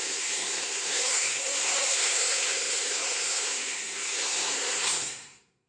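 Parrot Bebop quadcopter's four propellers whining while it hovers, the pitch rising and falling a little as it manoeuvres. About five seconds in, the motors wind down and stop within half a second as the drone sets down on the floor.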